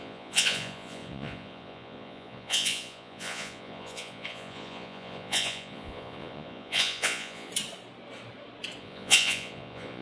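Light clicks and clacks of cabinet parts being handled during assembly, about eight or nine sharp ones at uneven intervals, some with a short ring, over a faint steady hum.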